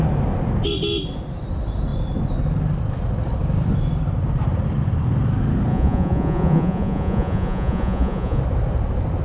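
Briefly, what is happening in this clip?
Yamaha R15M motorcycle's single-cylinder engine running steadily while riding through street traffic, with vehicle horns honking.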